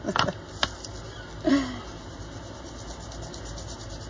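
Fingertips rubbing gold metallic wax over embossed black cardstock, a fast run of light, even brushing strokes from about halfway through. A single sharp knock comes about a second in, as the jar is set down.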